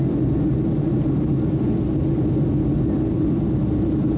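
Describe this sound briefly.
Steady cabin drone of a twin-engine jet airliner in flight, heard from a window seat over the wing: engine noise and airflow with a constant low hum.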